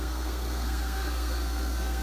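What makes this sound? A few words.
machinery hum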